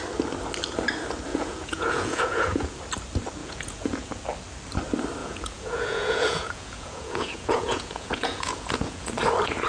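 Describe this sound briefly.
Close-miked chewing and biting of raw shrimp dipped in chili sauce: wet smacking and crunching mouth sounds with frequent sharp clicks, going on steadily.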